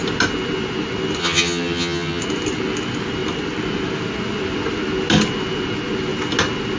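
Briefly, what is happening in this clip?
Push-buttons on a Kelatron digipot 5 temperature calibrator clicking as the simulated temperature is stepped down.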